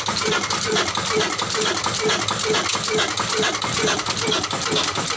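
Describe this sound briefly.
Old black desi stationary diesel engine running steadily, with a fast, even rhythmic clatter from its valve gear and injection pump.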